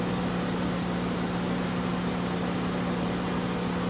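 Steady machine hum with one strong low held tone and a faint hiss, even throughout, with no separate knocks or clicks.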